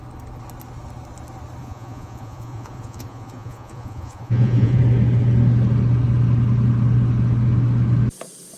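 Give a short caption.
Egg-coated zucchini slices sizzling in a frying pan over a steady low hum.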